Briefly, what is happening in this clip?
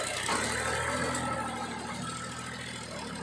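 Powertrac 434 DS Plus tractor's three-cylinder diesel engine running under load as it pulls a trailer loaded with soil.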